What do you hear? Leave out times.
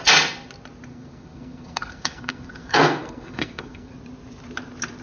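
Loose steel washers clinking and rattling against each other and on metal as they are handled and fitted in, in irregular clusters of sharp metallic clinks.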